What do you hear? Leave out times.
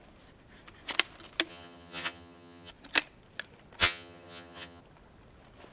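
Folding camp chair being set up: irregular sharp clicks and snaps of its frame.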